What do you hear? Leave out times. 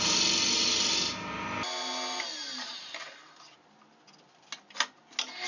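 Wood lathe running steadily while a spindle gouge cuts a spinning wooden bracelet blank, a hissing scrape that comes in repeated long passes.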